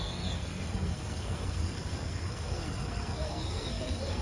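Background ambience: a steady low hum, with a faint high chirp at the start and again about three and a half seconds in, and faint distant voices near the end.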